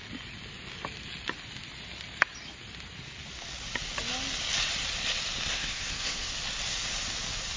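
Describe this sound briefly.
A knife tapping on a wooden cutting board as garlic is cut.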